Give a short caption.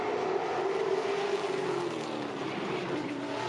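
Late model stock cars' V8 engines racing around the oval, several cars at once, their engine notes rising and falling over and over as they lap.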